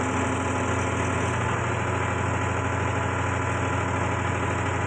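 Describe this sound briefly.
Mahindra 275 DI TU XP Plus tractor's three-cylinder diesel engine running steadily at idle.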